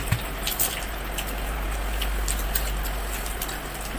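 Eating with the hands from a banana leaf: scattered small, wet clicks and smacks over a low, steady hum.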